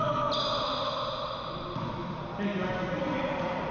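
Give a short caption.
Racquetball rally in an enclosed court: repeated sharp racquet strikes and the ball smacking off the walls and floor, echoing, with short high squeaks of sneakers on the hardwood floor.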